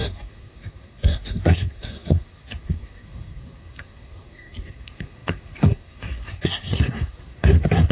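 Handling noise at a stereo microscope: scattered small clicks, taps and scrapes, irregular, with a sharp tap about five and a half seconds in and a cluster of louder knocks near the end.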